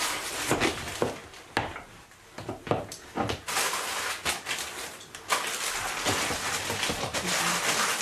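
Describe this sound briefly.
Plastic mailer packaging crinkling and rustling as it is handled, mixed with the creak and rub of leather clothing.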